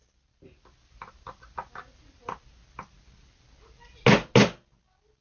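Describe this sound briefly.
Small hammer tapping a Medeco cam lock's parts down to seat them.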